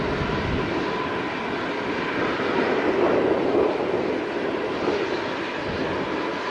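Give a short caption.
Airbus A320neo's CFM LEAP-1A turbofans running at low power with a steady whine as the jet moves onto the runway.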